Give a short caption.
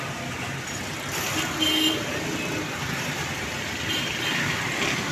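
Busy street ambience: a steady wash of road traffic with indistinct voices in the background.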